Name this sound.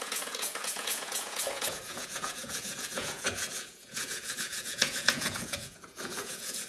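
file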